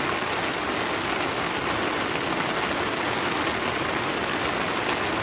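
Steady rain falling, an even, unbroken hiss.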